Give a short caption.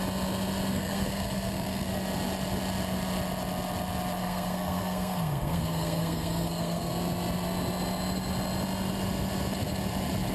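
Motorcycle engine running steadily at cruising speed over a constant rush of wind.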